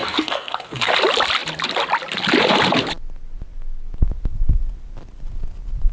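Hooked lake trout thrashing and splashing at the surface beside a canoe. About three seconds in, the sound turns dull and muffled, heard underwater, with a few low knocks.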